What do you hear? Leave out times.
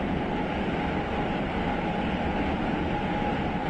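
Prague Metro 81-71M train running through a tunnel.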